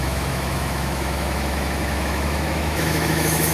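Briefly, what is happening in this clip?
Band sawmill machinery running steadily with a low, even engine hum.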